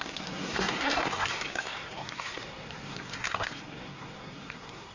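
Live trout flapping and splashing in water in a metal wheelbarrow as a net of fish is tipped in and handled, with one strong burst of splashing about a second in and another past three seconds.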